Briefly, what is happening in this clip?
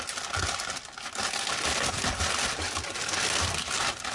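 A clear plastic bag crinkling and rustling as grey plastic model-kit sprues are slid out of it, with many light clicks of the plastic parts.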